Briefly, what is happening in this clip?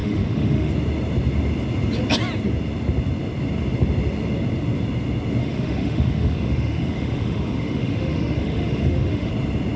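Busan Metro Line 1 subway train running at speed through a tunnel.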